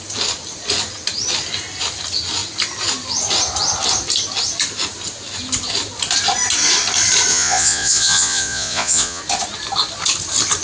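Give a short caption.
Eating sounds of someone eating rice by hand from a steel plate: many sharp mouth clicks and smacks while chewing. Chickens clucking and small birds chirping run underneath.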